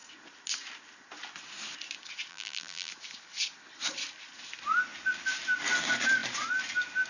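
A dog whining: a string of short, high, even-pitched whines, each sliding up at the start, in the second half. Before that come scattered clicks and rustles, the loudest a sharp click about half a second in.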